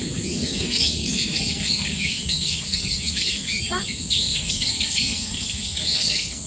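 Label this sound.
birds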